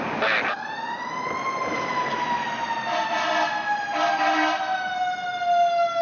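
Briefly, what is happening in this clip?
Fire apparatus sirens: a siren rising and falling in pitch over a low diesel engine rumble as the fire engine passes.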